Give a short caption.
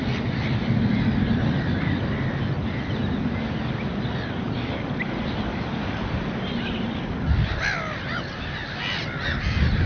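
A low rumble.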